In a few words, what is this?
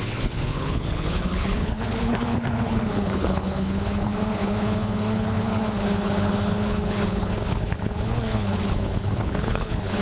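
quadcopter drone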